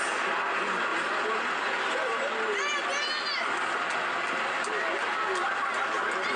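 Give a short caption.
Heavy lorry engine running as a fairground transport lorry comes down the road and passes close by, under continuous crowd chatter.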